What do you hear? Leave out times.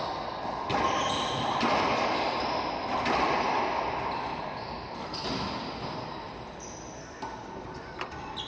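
Racquetball rally: the rubber ball repeatedly hit by racquets and bouncing off the walls and floor, each hit echoing around the enclosed court, with short high sneaker squeaks on the hardwood floor.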